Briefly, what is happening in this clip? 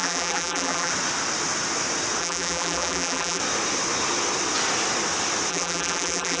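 CFM56-7B turbofan engines of a Boeing 737-800 freighter running at taxi power.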